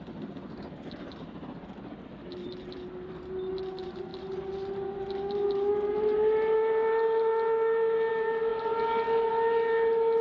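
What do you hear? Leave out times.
Steam whistle of class 01.10 express locomotive 01 1075, blown as one long blast.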